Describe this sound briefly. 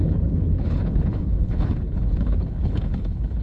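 Ford F-150 pickup driving, heard from inside the cab: a steady low rumble of engine and road noise.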